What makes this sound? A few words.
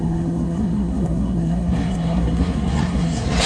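room tone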